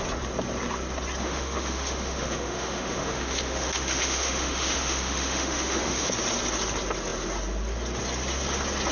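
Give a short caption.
Jeep Wrangler Unlimited Rubicon crawling over a rough trail.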